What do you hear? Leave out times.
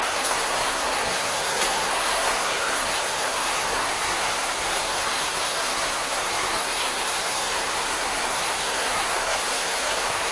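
Steady rainfall, an even hiss throughout.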